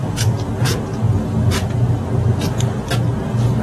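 Perfume spray bottle squirted several times, each spray a short, faint hiss.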